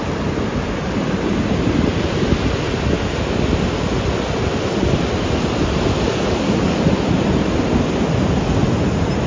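Surf breaking and washing over rocks and sand, with steady wind buffeting the microphone.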